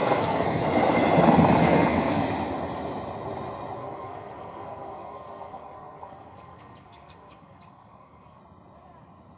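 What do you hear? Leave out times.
Indian Railways locomotive-hauled express train passing close by at speed.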